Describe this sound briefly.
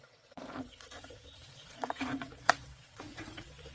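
Water dripping and trickling, faint.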